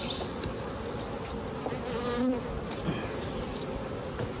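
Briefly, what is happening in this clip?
Honey bees buzzing steadily over the open hive's frames, a low, even hum, with a few light knocks.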